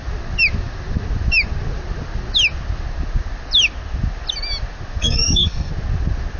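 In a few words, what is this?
osprey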